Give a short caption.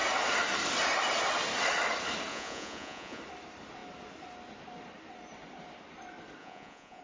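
Japanese railway level-crossing alarm ringing in a steady repeating beat.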